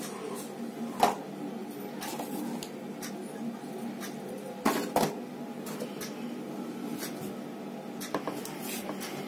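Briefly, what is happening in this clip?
Handling noises of a smartphone unboxing on a wooden table: scattered knocks and clicks as the phone, its cardboard box and a plastic case are picked up and set down.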